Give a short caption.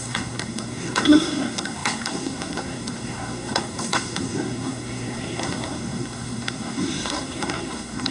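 Scattered sharp clicks and taps at irregular intervals, some in quick pairs, from small plastic RC-car parts being handled and screwed together with a small key-type screw tool.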